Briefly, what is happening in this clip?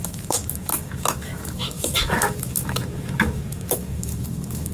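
Homemade glue-and-detergent slime being squished, stretched and poked by hand, giving irregular sharp clicks and pops, over a steady low hum of background noise.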